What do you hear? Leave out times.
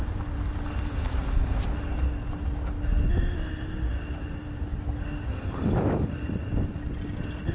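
A motor vehicle running with a steady low rumble and a held tone that shifts slightly in pitch now and then.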